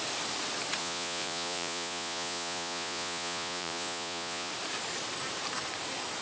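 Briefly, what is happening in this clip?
Steady outdoor background hiss with a few faint light clicks.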